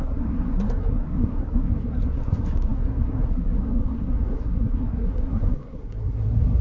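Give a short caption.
Ford Fiesta ST 180's 1.6-litre turbocharged four-cylinder engine and Milltek non-resonated exhaust, heard from inside the cabin while driving, with steady road noise.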